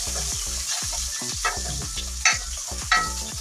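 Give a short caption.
Garlic and sliced onion sizzling in oil in a coated wok, stirred with a wooden spatula that scrapes and taps the pan again and again.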